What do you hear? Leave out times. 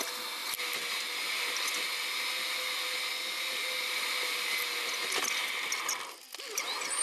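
Sound of a car in motion heard from inside the cabin.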